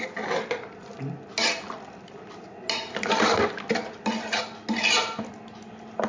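Metal spoon stirring mutton pieces in a thick spice and oil masala inside an aluminium pressure cooker: irregular scraping strokes and clinks against the pot's side, ending with one short clink near the end.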